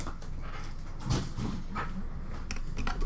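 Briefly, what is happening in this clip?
A cardboard shipping case opened by hand: tape and flaps tearing and the cardboard rustling and scraping, with scattered sharp knocks as the metal card tins inside are handled and set down.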